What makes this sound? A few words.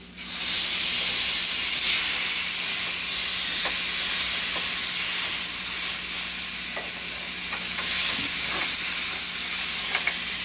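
frying steak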